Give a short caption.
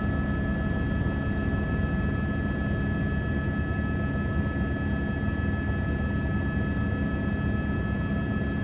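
Helicopter in flight, heard from inside the cabin: a loud, steady drone of engine and rotor noise with two steady high whining tones over it.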